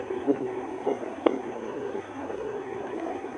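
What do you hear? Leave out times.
Steady cabin noise inside a parked police cruiser: engine idling and fan hum with hiss from the dashcam's recording. A few light clicks and taps come through it.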